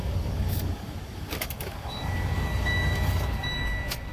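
Semi truck's diesel engine idling, heard from inside the cab, with a few sharp clicks. About halfway through a steady high-pitched tone starts and keeps sounding.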